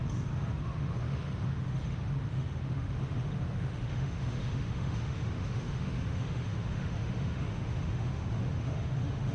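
Dense slow-moving motor scooter traffic: many small engines running together in a steady low hum, with crowd voices mixed in.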